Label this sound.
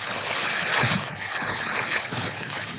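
paper and foil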